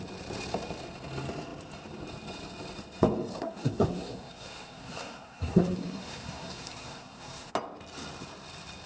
elevator moving scraping metal sliding
sounds recorded on zoom h2n, edited in audacity.
descending, friction, grinding, lift, metallic, scraping, scuff, slide